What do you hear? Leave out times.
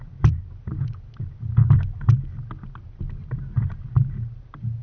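Irregular knocks and bumps on a small fishing boat's deck and hull, a few of them sharp and loud, over a steady low rumble.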